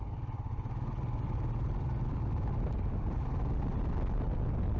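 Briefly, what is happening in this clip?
Motorcycle engine running under way, heard from on the bike.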